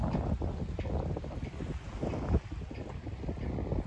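Wind buffeting the microphone in uneven gusts, a low, blustery noise that eases somewhat in the second half.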